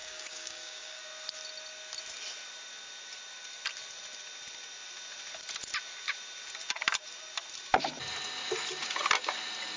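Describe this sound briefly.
Scattered knocks and clicks as the lathe's tool rest is handled.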